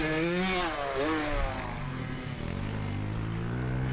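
A 65cc two-stroke youth motocross bike is ridden: its engine revs high near the start, drops off after about a second and a half, then runs on at a lower, steadier note.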